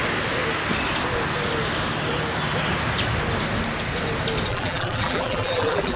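Pigeons cooing in short, repeated low calls, with small songbirds chirping higher up, over a steady outdoor hiss.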